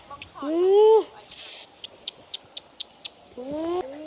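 A boy's voice calling out in a long rising-and-falling call about a second in, followed by a run of sharp clicks at about four a second, and another call beginning near the end.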